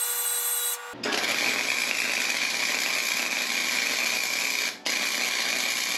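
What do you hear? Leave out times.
Flux-core welding arc from a Harbor Freight Flux 125 welder burning .030 Hobart self-shielded flux-core wire, crackling steadily as a bead is laid.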